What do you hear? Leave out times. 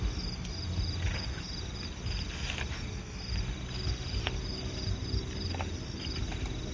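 Night insects, crickets among them, chirping in a rapid, even pulsed rhythm over a steady high-pitched drone, with scattered sharp clicks and a low rumble.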